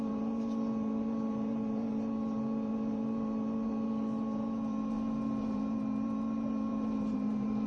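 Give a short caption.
Inside a moving BMC Procity city bus: a loud, steady hum from its switched-on cooling fans over the Cummins ISB6.7 diesel. The pitch sinks slowly.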